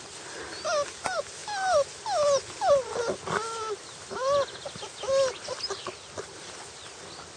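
Magyar Vizsla puppies, five weeks old, whining and whimpering: about ten short cries, many falling in pitch, come thick and fast between about a half and five and a half seconds in.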